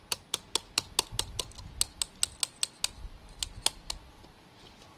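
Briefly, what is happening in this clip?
Light, sharp metallic clicks and taps from steel engine parts and a socket tool during the piston pin and cylinder block fitting on a Honda Dash engine.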